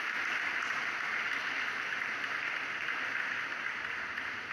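Audience applause, a steady dense clapping that eases slightly near the end.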